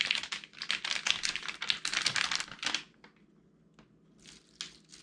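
Plastic MRE flameless ration heater bag crinkling and crackling as it is handled and held open, a dense run of crackles for about three seconds, then only a few scattered ones while water is poured into it.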